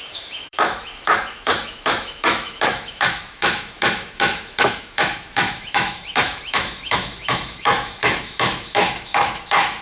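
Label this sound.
hammer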